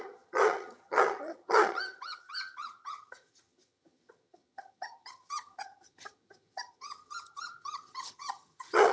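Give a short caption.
Dog barking in quick runs of three to five barks with short pauses between.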